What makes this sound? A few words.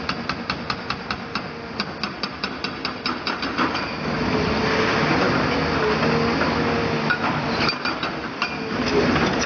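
excavator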